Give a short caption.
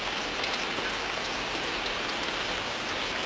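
Steady rain falling on a surface: an even hiss with scattered sharper drop impacts.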